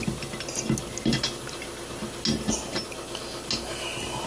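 Sharp metal clicks and clinks, about six spread over a few seconds, as the MZ ETZ 250 gearbox's shafts, gears and selector drum are held together and fitted down into the crankcase half.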